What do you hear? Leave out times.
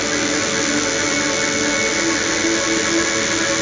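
Tattoo machine buzzing steadily as it works against the skin.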